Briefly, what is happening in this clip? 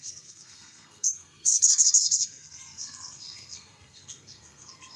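Caged male sunbird singing.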